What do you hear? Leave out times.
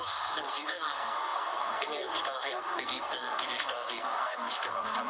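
Speech from a played-back recording, heard through a video call and sounding thin, like a radio, with a low steady hum underneath.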